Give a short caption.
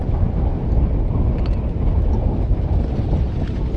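Wind buffeting the microphone: a loud, steady, low rushing rumble, with a few faint ticks now and then.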